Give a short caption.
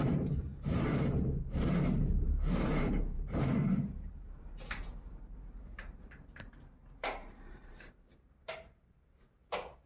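A zebra-pattern roller blind lowered by its pull chain.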